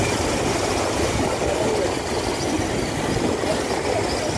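Steady rushing of a swollen river in flood, its fast current running high.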